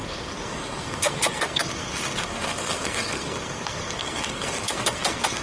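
Sharp light clicks and taps close to the microphone, three about a second in and four more a few seconds later, over faint high chirps in the background.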